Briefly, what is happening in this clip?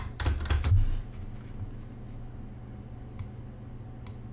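Computer keyboard being typed in a few short bursts of keystrokes with pauses between them.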